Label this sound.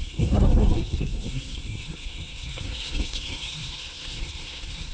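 bread tearing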